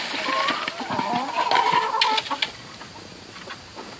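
Hens clucking, with a few drawn-out calls, over the rustle of a plastic bag and the hiss of dry grain pouring into a plastic bucket. Most of the sound dies away after about three seconds.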